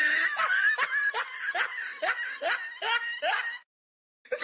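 A person laughing in a quick run of short rising 'ha' sounds, about two or three a second. It breaks off near the end and starts again with the same pattern, like a repeated laugh clip.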